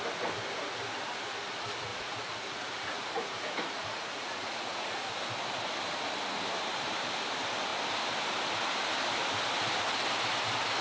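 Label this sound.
waterfall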